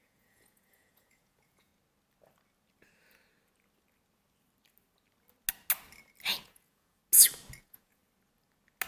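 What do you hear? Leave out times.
Ceramic coffee mug set down and handled on a table, with the metal spoon in it clinking against the mug.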